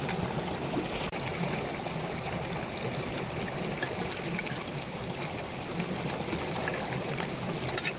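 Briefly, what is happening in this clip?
River water rushing steadily over rocks, with a metal spoon clinking and scraping against steel cooking pots as food is stirred and spooned in.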